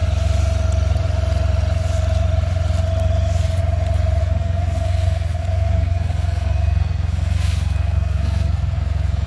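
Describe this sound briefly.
Can-Am Spyder F3-T's three-cylinder engine idling steadily, with faint crunching of dry leaves underfoot.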